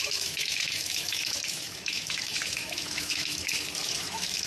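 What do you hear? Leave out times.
Thin stream of water from a hose running over a spinning fishing reel and splashing onto the ground, rinsing off the soap residue.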